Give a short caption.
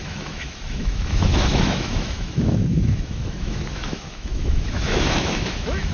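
Wind rushing over an action camera's microphone while skiing downhill, mixed with the hiss and scrape of skis sliding on snow.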